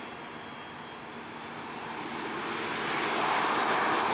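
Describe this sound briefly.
Boeing 737-800 jet engines on landing approach.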